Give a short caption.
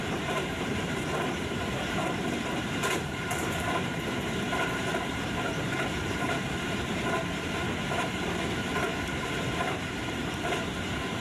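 Keio 5000 series commuter train running at steady speed, heard from inside the passenger car: an even rumble of wheels on rail with a steady hum of several held tones.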